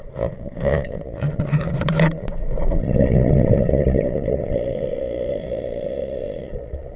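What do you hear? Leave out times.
Scuba diver breathing through a regulator underwater: three louder swells of gurgling exhaled bubbles, with a thin high hiss from the regulator between them, over a steady underwater rumble.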